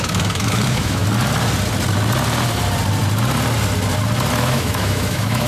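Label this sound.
car engine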